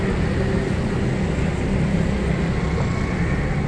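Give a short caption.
Steady low rumble of street traffic, engine noise with a hiss and no distinct events.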